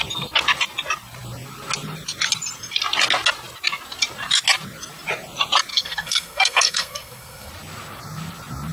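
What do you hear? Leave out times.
Ratchet wrench clicking in irregular runs of quick clicks with short pauses, as the exhaust header flange nuts on a motorcycle engine are backed off.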